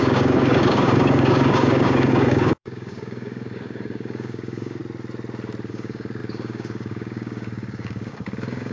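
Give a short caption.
ATV engine running close up while riding along a forest trail.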